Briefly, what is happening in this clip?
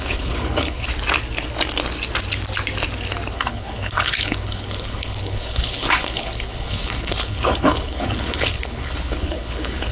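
Close-miked mouth sounds of eating soft bread: bites and chewing with irregular wet smacks and clicks, over a steady low hum.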